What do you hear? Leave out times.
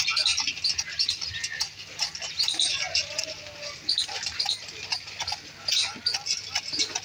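A dense chorus of small birds chirping rapidly and continuously.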